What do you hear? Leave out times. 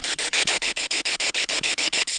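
Ghost-hunting spirit box sweeping through the radio band: a loud hiss of static chopped into rapid, even pulses as it jumps from one frequency to the next.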